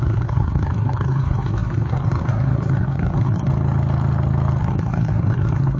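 Abarth 595 Competizione's turbocharged 1.4-litre four-cylinder idling steadily through its Record Monza exhaust, engine warm, with the exhaust valve which the owner believes is held stuck shut by an over-tight spring.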